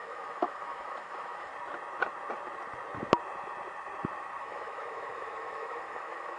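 Steady electrical hiss with a faint whine, broken by a few light clicks and knocks as the plastic case of a Casio MT-68 keyboard is handled.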